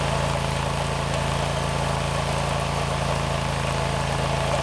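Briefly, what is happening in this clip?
Ditch Witch walk-behind trencher's gasoline engine running steadily under load as its digging chain cuts a trench in turf.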